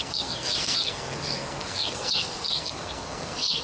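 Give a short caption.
Small birds chirping: many short, high chirps, irregular and almost unbroken, over faint outdoor background noise.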